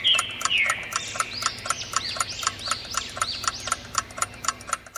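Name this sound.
clock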